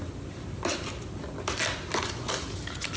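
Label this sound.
cardboard box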